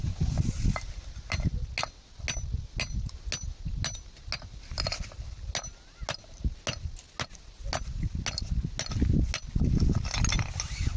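A run of sharp, evenly spaced knocks, about two a second, each with a faint high ring, stopping about nine and a half seconds in, over a low uneven rumble.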